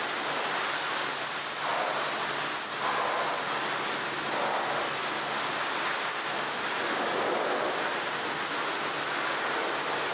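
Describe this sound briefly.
Steady loud rushing noise.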